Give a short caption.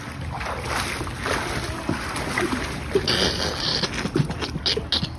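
Pool water sloshing and splashing as a person tips off an inflatable pool float into the water.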